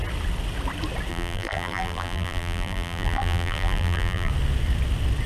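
Shallow river water sloshing and splashing around a wading angler landing a large wels catfish by hand, over a low steady rumble. Two short, sharp splashes stand out, one about one and a half seconds in and one about three seconds in.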